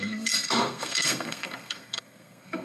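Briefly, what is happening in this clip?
Hard clinks and knocks as a Uras GT wing's carbon-fibre end plates and mounting bolts are handled and set against each other, several sharp taps in an uneven rhythm.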